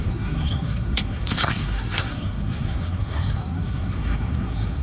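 Lake water sloshing and dripping as a large mirror carp is lowered back into the shallows by hand for release: a few short splashes and drips over a low steady rumble.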